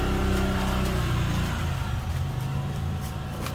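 Steady low engine hum, as of a vehicle running, easing off a little about halfway through, with a few light clicks of packaging being handled near the end.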